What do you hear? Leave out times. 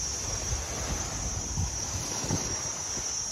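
Steady high-pitched insect buzzing, with a low rumble of wind on the microphone.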